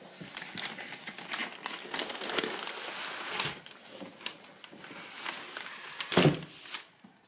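Wrapping paper rustling and crinkling as a paper-wrapped parcel is slid out of a cardboard box, with one louder thump near the end.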